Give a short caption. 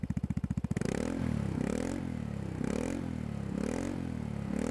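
Vespa Sprint 150 scooter's single-cylinder engine running through a Shijiro Baby Monster aftermarket exhaust with its dB killer fitted. It idles steadily.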